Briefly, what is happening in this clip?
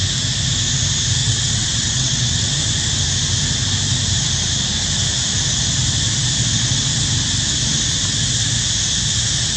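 Steady high-pitched drone of an insect chorus, unchanging in level throughout.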